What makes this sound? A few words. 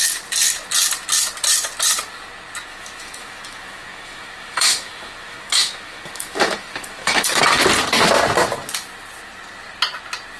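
ratchet wrench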